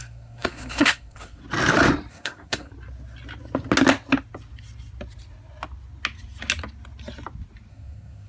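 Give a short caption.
Irregular knocks, clicks and scraping rustles of handling around a car battery in a black plastic battery box, with the phone itself being moved about.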